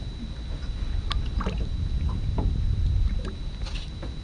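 Water lapping and slapping against a small boat's hull on calm sea, over a steady low rumble, with a series of short sharp knocks and brief squeaks from about a second in.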